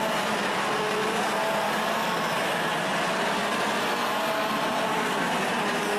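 Several 125cc two-stroke TaG racing kart engines buzzing together as a pack of karts runs through a tight corner, their overlapping engine notes shifting up and down in pitch.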